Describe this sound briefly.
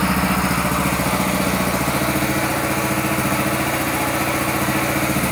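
Milking machine's vacuum pump unit running steadily with a low mechanical drone.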